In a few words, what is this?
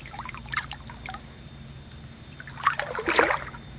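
wading footsteps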